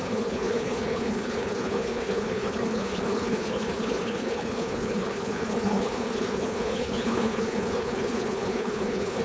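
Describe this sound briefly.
Honeybees buzzing around an open hive: a steady, even, low hum from many bees.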